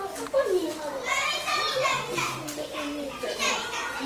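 Children's voices and people chattering, talking and calling over one another.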